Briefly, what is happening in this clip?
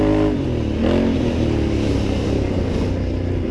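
2014 Can-Am Outlander 800's V-twin engine being ridden hard, revving up and falling back over and over as the throttle is worked.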